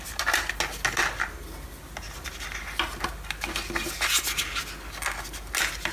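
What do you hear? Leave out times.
Small plastic pieces of an Aqara door-and-window sensor being handled and taken off a cardboard backing card: scattered light clicks, taps and rubbing.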